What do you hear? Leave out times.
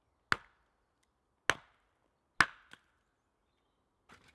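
Hatchet chopping small logs into kindling on a wooden chopping block.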